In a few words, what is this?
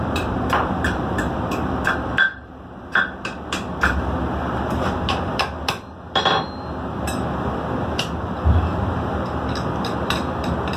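hammer on anvil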